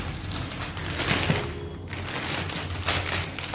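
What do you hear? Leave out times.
Cardboard parcel box and plastic packaging being handled: irregular rustling and crinkling.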